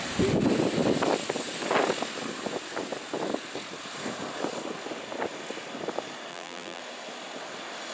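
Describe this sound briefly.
Embraer 120 Brasilia's twin turboprop engines running as the airliner taxis away, a steady propeller and turbine whine that eases off as it moves away.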